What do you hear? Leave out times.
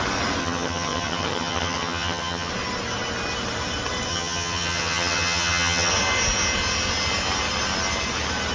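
Blade 200 SRX electric RC helicopter in flight: the whine of its motor and the hum of its spinning rotor blades.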